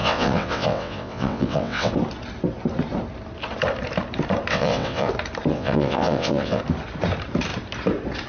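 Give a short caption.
Dog eating out of a plastic slow-feeder bowl: a dense, irregular run of clicks and rattles as it licks and noses the food out of the bowl's ridges, the bowl knocking against the floor now and then.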